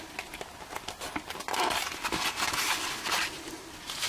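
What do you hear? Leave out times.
A tape-wrapped cardboard parcel being slit open with a utility knife and pulled apart: scattered cuts, tearing and the crinkle of paper and plastic wrapping, in irregular bursts.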